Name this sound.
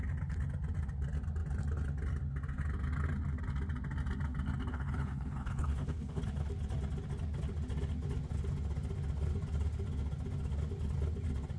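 car engine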